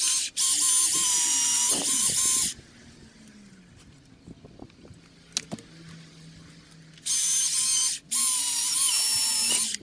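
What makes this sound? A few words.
chainsaw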